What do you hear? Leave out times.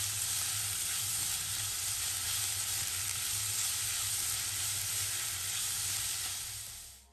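Chopped onions, ginger and garlic sizzling in hot oil in a stainless steel pan, stirred with a wooden spoon, with a few faint knocks.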